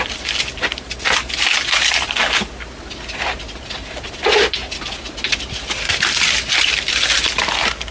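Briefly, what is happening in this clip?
Plastic bubble wrap and packaging crinkling and rustling as it is handled, with scattered light knocks and taps of small jars and the cardboard mailer box as it is packed and its lid folded.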